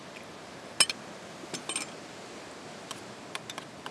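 A few light clicks and clinks of kitchen utensils and enamel dishware being handled, the sharpest about a second in, over a steady background hiss.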